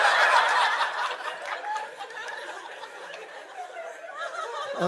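Audience laughing after a punchline, loudest at the start and dying down over the next few seconds.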